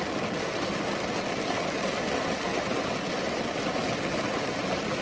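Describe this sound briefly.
Steady rainfall: an even hiss of many raindrops, unchanging throughout.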